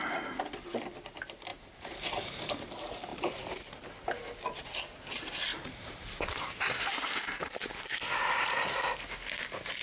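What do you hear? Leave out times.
Stiff camo nylon fabric and hook-and-loop patches being handled and shifted on a sewing machine bed: irregular rustling, scraping and crinkling with scattered light clicks.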